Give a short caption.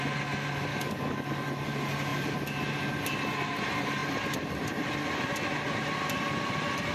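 Steady running noise of a three-wheeled auto-rickshaw cruising on an open road, heard from inside: road and wind noise with a steady hum and whine from the drive.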